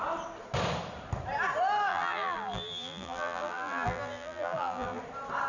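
A volleyball struck hard about half a second in, the loudest sound, followed by a few lighter thuds of the ball. Players and spectators shout and call out after the hit.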